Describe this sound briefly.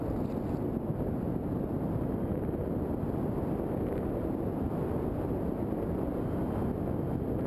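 Steady rush of wind and propeller noise from a radio-controlled model plane in flight, picked up by a camera mounted on the plane. The noise holds even throughout, with no changes in throttle.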